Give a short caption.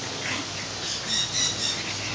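Animal noises of a French bulldog puppy at play with a sulphur-crested cockatoo: short grunting sounds.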